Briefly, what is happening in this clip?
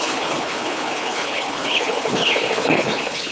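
Many bees buzzing in a flowering holly tree, a steady hum, with small birds chirping again and again over it.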